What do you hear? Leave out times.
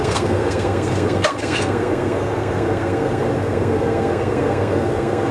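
Diesel engine of a DSB class MK shunting locomotive running steadily, heard from its cab while it creeps through the yard. A few clanks and knocks break in now and then.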